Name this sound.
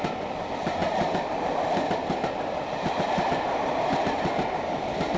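steam train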